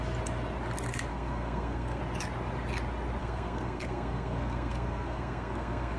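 Toddler crunching a SkyFlakes cracker: short, sharp crunching clicks every second or so, the loudest about a second in, over a steady low hum.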